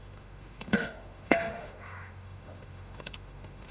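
Two sharp knocks with a brief metallic ring, about half a second apart, from a hand working at a large aluminium cooking pot. A bird calls once about two seconds in.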